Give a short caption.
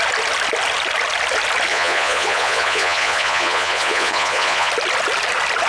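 Shallow stream running steadily over rocks, a continuous rushing, trickling water sound.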